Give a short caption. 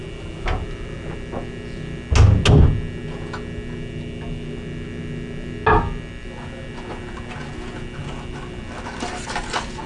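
Small objects and packaging handled at a bathroom sink: scattered light clicks and rustles.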